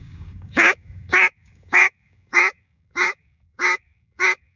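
Hen mallard quacks blown on a handheld duck call: seven short, evenly spaced quacks, the later ones fainter than the first three. It is a descending-style call hailing a small flock of ducks that has just flown past.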